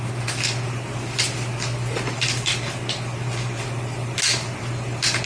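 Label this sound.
puzzle cube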